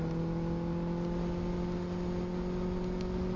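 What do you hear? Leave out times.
Benelli TNT 600i inline-four engine running under way, with wind noise on the microphone.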